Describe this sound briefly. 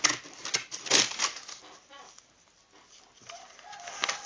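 Magazine paper crinkling and rustling as it is handled and cut, in irregular bursts of crackles.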